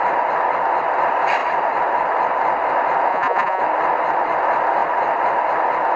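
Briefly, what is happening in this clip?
Diesel locomotive sound, a steady, unbroken engine drone with train running noise.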